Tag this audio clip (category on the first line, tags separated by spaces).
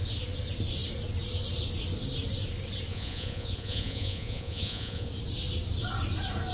Soundscapes > Nature
nature outdoor birds summer field-recording italy freesound20 ambience dawn